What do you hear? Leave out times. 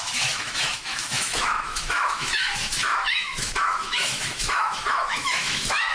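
Two small dogs barking, yipping and whining excitedly without a break, jumping at the door: the frantic greeting of dogs as a family member they have missed comes home.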